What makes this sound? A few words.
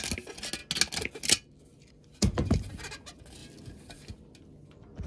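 pipe crimper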